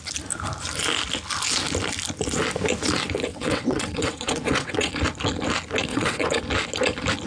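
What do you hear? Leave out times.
Close-miked chewing and crunching of crisp food.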